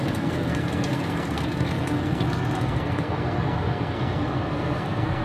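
Excess cooking liquid from a frying pan of beef and capsicum being poured off into a stainless steel sink, with a wooden spatula holding back the food; the pouring hiss fades about halfway through, over a steady low hum.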